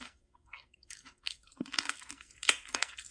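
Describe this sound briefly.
Close-miked wet chewing and crunching of spicy marinated raw crab and rice, with many small clicks and a few louder drawn-out bursts.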